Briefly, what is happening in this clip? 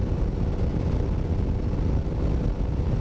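Wind rushing over the microphone, with a Honda NC750X's parallel-twin engine running steadily underneath at road speed.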